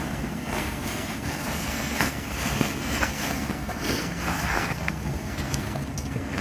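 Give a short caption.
Nylon hot air balloon envelope fabric rustling and swishing as it is pushed by hand into its storage bag, over a low steady hum and faint voices.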